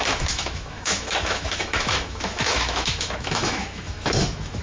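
Plastic pouch crinkling as it is rolled and folded shut, a run of sharp, irregular crackles, then a single thud a little after four seconds in.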